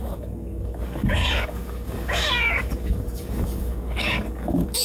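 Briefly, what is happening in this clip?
Young kitten mewing.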